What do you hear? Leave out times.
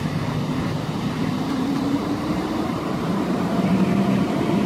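PKP Intercity passenger train hauled by an EU07-family electric locomotive passing close by: wheels clattering on the rails and a motor whine that rises as it approaches and falls away after it goes by.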